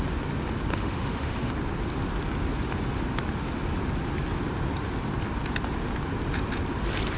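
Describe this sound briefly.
Wind buffeting a body-worn action camera's microphone over the hiss and rumble of traffic on a wet city street.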